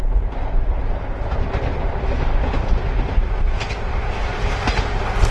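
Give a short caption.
A Toyama Chiho Railway electric train passing close by: a rumble builds up, the wheels click over rail joints, and a steady whine drops slightly in pitch as it goes past.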